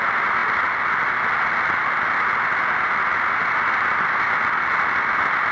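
Steady hiss of an open voice radio channel, the air-to-ground loop from the space shuttle carried with no voice on it, held in a narrow midrange band.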